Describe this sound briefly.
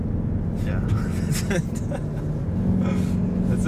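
Steady low drone of road and engine noise inside a moving car's cabin.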